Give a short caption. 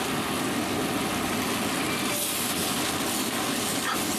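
Squid and shrimp stir-fry sizzling in a frying pan on a portable gas stove, with sharp clinks of a metal spatula against the pan.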